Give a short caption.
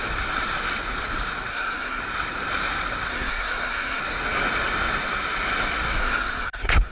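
Whitewater rapids rushing and churning around the bow of an inflatable raft, a steady hiss of moving water.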